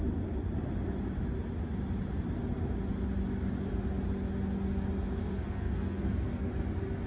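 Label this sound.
machine hum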